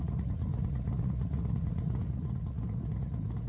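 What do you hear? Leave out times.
Motorcycle engine running steadily at an even pitch after starting, with a fast, dense firing pulse.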